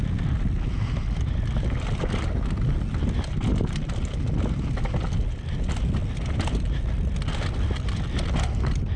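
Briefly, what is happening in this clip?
Transition Patrol enduro mountain bike riding fast down a rocky dirt trail: a steady rush of tyres over dirt and stone with a constant rattle and knocking of the bike over the bumps.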